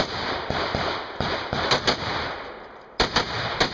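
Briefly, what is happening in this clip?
Rainier Arms RUC AR-15 rifle with a 16-inch barrel being fired.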